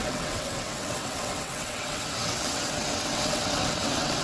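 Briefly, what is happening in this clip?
Circuit-board crushing and sorting machinery running: a steady din of motors, fans and crushing with a constant low hum.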